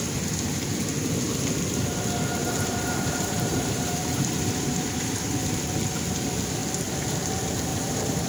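Severe thunderstorm with very strong wind and rain, a steady rushing noise. A faint steady tone sounds underneath from about one and a half seconds in.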